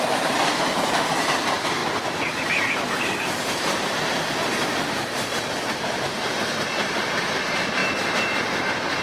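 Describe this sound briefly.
Freight train cars rolling past on jointed rail, steady clickety-clack of the wheels.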